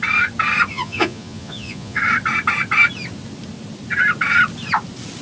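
Hens clucking as they settle on their roost for the night: three runs of quick, evenly spaced clucks, with a short squawk falling in pitch after the first run and another after the last.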